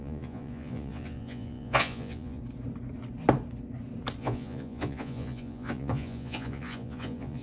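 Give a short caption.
Tarot cards being handled: scattered sharp clicks and taps as cards are shuffled and laid down.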